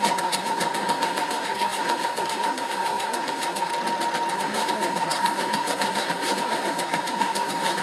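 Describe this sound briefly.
Brother computerised sewing machine stitching a buttonhole with its automatic buttonhole foot, starting up suddenly and running at a steady speed. It makes a fast, even needle rattle over a steady whine.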